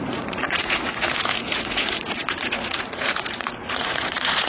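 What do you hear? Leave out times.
Clear plastic trading-card pack wrapper crinkling and crackling as it is opened and the cards are slid out.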